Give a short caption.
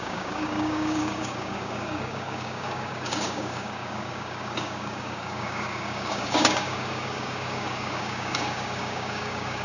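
Deutz-Fahr Agroplus 90 F tractor's diesel engine running steadily under load while skidding a log.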